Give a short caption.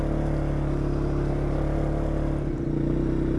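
Polaris Sportsman 570 ATV's single-cylinder engine running steadily under way on a trail ride.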